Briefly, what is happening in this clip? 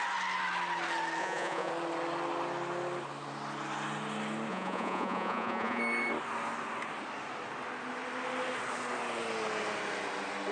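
Several sports cars passing one after another on a racetrack. Their engine notes rise and fall in pitch as they come through the corners.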